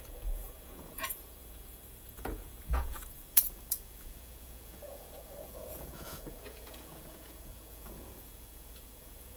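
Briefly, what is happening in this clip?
Cutlery clinking and scraping on a plate while pancakes and waffles are cut and eaten: scattered sharp knocks and clicks.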